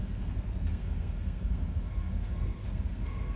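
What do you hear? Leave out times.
Steady low engine rumble of a running vehicle or machine, with no sharp knocks or bangs.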